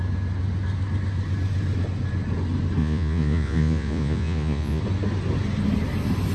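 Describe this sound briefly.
CN passenger cars rolling past at close range.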